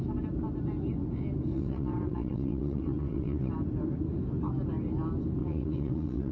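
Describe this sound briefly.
Steady, loud cabin noise of a Boeing 737-700 in flight, its engine and airflow roar heard from a window seat over the wing. Faint people's voices carry on underneath throughout.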